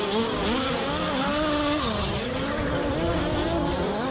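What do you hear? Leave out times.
Several radio-controlled 1/10 short course trucks racing, their motors whining up and down in pitch as they accelerate and brake around the track, several at once.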